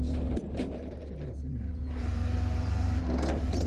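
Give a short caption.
Tow truck's engine running steadily with a deep, constant drone.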